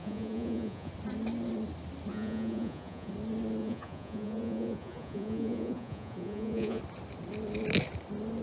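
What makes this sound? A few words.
pigeon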